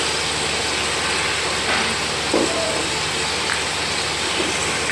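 Taro root (arvi) pieces frying in hot oil in a nonstick pot, with a steady hiss of sizzling. A few light taps and scrapes of the spatula come as pieces are lifted out.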